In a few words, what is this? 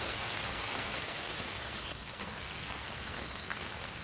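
sizzling burger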